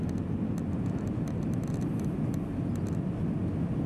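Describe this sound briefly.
Steady cabin drone of an Airbus A319-131 heard from inside the passenger cabin: its IAE V2500 engines and the airflow make an even, low noise, with a faint steady whine running through it.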